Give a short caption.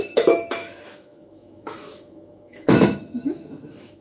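Stainless steel mixing bowl and metal utensils clinking and knocking, with short metallic ringing.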